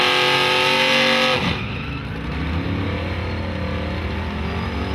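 Drag-race engine revving high and held, its pitch creeping up, cut off abruptly about one and a half seconds in. Then a lower, rougher engine rumble from a Chevrolet pickup doing a smoky burnout.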